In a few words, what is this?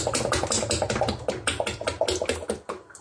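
pouring oil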